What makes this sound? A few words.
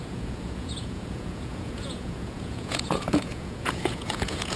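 handling noise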